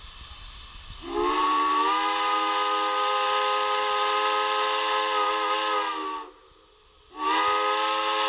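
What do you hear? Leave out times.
Multi-chime steam whistle on a stand, blown on live steam. It opens with a hiss of escaping steam.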